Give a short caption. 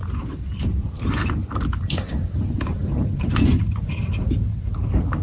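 Mini hot glue gun being squeezed, its trigger feed clicking and creaking irregularly as the glue stick is pushed through and hot glue is squirted into the hole of a stainless tumbler.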